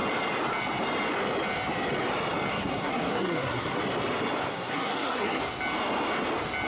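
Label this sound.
freight train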